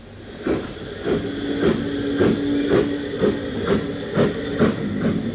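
Narrow-gauge steam tank locomotive, the Lough Swilly Railway's 4-6-2T No. 10, working a goods train past, with regular exhaust beats about two a second over a steady low tone. The rhythm starts about half a second in.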